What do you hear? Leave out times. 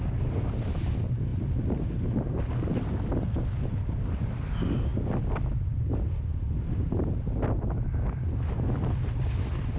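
Strong wind buffeting the microphone in a constant low rumble, over surf breaking and splashing irregularly against a rocky shore.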